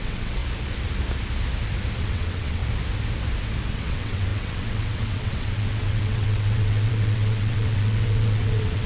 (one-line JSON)
{"title": "vancouver, grouse mountain, silent forest", "description": "within the grouse mountain forest, sitting on an old tree, listening to the silence\nsoundmap international\nsocial ambiences/ listen to the people - in & outdoor nearfield recordings", "latitude": "49.37", "longitude": "-123.08", "altitude": "762", "timezone": "GMT+1"}